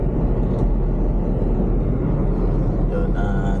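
Steady low rumble of engine and road noise heard inside the cabin of a Suzuki S-Presso. Its three-cylinder engine is cruising at about 50 km/h in fourth gear. A man's voice comes in near the end.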